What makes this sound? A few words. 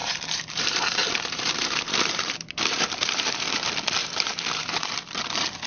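chip bags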